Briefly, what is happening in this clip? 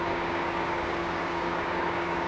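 E235-1000 series electric train running at a steady speed between stations, heard inside a motor car: a steady whine from the Mitsubishi full-SiC VVVF inverter and MT79 traction motors over wheel and rail rumble. The whine holds a constant pitch, so the train is neither speeding up nor slowing down.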